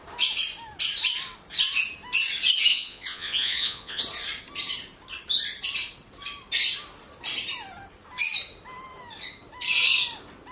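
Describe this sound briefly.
High-pitched chirping and squeaking from a green-cheeked conure and newborn puppies.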